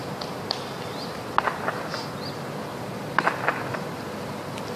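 Wooden cricket bat tapped on asphalt: two sharp knocks about two seconds apart, each followed by one or two smaller knocks.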